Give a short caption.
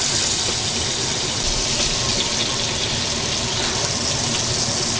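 Butter and oil sizzling steadily in a frying pan around sea robin fillets.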